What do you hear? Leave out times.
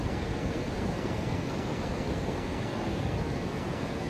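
Steady rush of surf breaking on a beach, with wind rumbling on the microphone.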